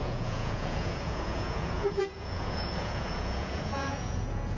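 A vehicle horn gives two short toots, the louder one a little past one and a half seconds in and another about three and a half seconds in. Under them is the steady rumble of the Volvo truck's diesel engine, heard from inside the cab.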